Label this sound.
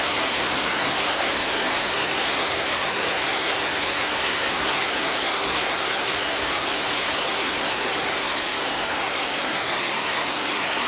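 rain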